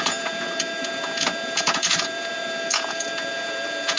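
Irregular light clicks and metallic knocks of a strut assembly with its lowering spring being worked up into a car's front wheel well, over a faint steady whine.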